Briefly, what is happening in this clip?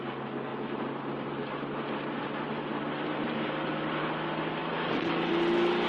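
Twin-turbo V6 of a 1993 Mitsubishi 3000GT VR-4, heard from inside the cabin while driving under acceleration.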